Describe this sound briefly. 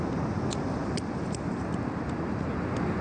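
Steady roar of ocean surf breaking on the beach.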